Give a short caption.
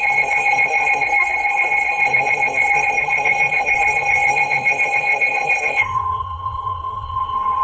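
Midland WR-400 NOAA weather radio sounding an Emergency Alert System Severe Thunderstorm Warning. First come short buzzy data bursts of the alert header.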